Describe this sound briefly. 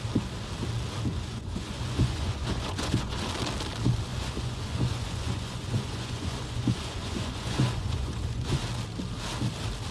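Heavy rain pelting a car's windshield and roof, heard from inside the car: a steady, dense hiss broken by frequent sharp thuds at an irregular pace.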